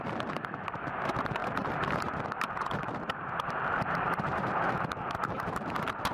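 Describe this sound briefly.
Torrential thunderstorm downpour with strong wind gusts: a dense rush of heavy rain full of sharp clicks of drops striking close by, over wind rumbling on the microphone.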